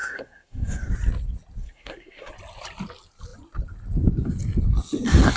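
A blue catfish being landed: water splashing and the landing net with the fish in it hauled over the side into the boat, with wind rumbling on the microphone. There is a louder clatter near the end as the net comes aboard.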